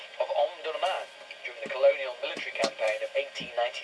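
Talk from a radio playing in the background, thin and without bass, running through the whole stretch.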